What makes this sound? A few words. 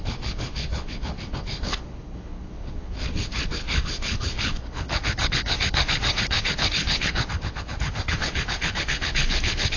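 nail file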